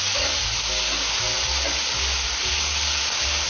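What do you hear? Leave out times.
Food frying in a pan with a steady, loud sizzle while it is stirred, with a few sharp knocks of the utensil against the pan.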